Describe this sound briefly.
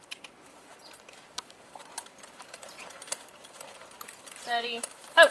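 Horses' hooves stepping, a scattered series of faint clicks as a pair of Morgan horses walks forward a few steps.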